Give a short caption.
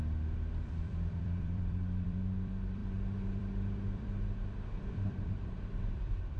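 A car's engine running under way with a steady low rumble.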